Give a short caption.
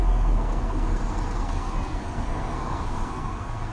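Mercedes-Benz car's engine and road noise heard from inside the cabin, with a steady low rumble.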